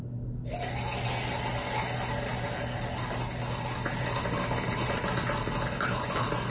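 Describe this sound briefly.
Sugar candies (Smarties) burning in molten potassium chlorate in a test tube.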